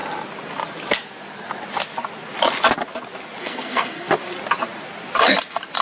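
A wire-mesh trap with a stick frame being stamped flat underfoot: a string of sharp cracks and crunches, irregularly spaced, the loudest near the end.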